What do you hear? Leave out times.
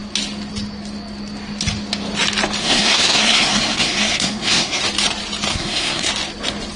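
Thin plastic bag crinkling and rustling as rambutan fruit are handled and pulled off their branches, with scattered small clicks.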